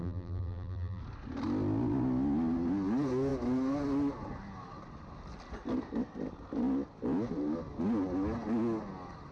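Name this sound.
motorcycle engine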